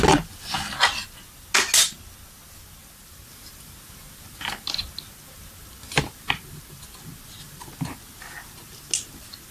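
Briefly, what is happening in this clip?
Handling noise of an opened plastic charger case.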